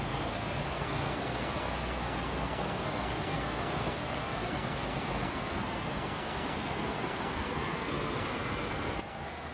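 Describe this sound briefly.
Shallow river rushing over rocks: a steady, loud rush of water.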